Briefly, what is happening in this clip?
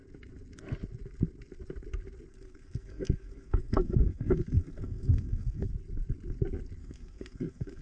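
Muffled water sounds, gurgling and sloshing, with a run of clicks and knocks.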